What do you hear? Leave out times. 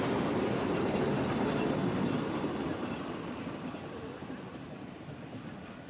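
Jungfraubahn electric rack-railway train running past.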